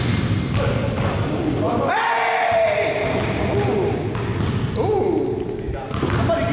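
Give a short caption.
A basketball bouncing repeatedly on an indoor gym's hard court floor during play, with players' voices calling out over it.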